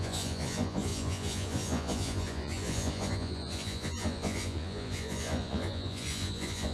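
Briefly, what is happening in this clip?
SBB RABe 501 Giruno electric multiple unit passing: its wheels clatter over rail joints and pointwork, with a high steady wheel squeal.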